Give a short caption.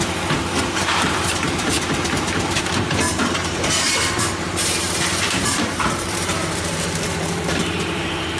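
Automatic granule pouch packing machine running: a steady hum under repeated clicks and clatter from its pneumatic grippers and mechanism, with a few short hisses of air.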